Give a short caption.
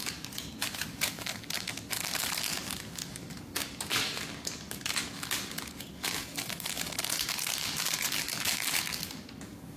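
Small plastic topping packets crinkling as they are opened and shaken out over a platter of noodles.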